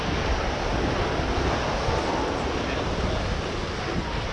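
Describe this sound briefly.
Surf washing onto a sandy beach, with wind buffeting the microphone in low, gusty rumbles.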